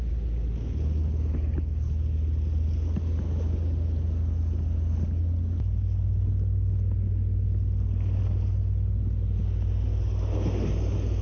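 Sea surf washing against rocks, with wind buffeting the microphone in a constant low rumble; a wave breaks louder about ten seconds in.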